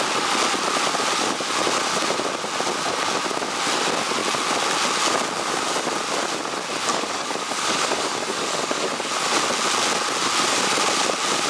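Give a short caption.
Longboard wheels rolling fast on asphalt, with wind rushing over the microphone, a steady roar with small clicks from the road surface.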